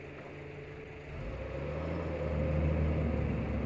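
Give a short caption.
Motor vehicle engines on a street.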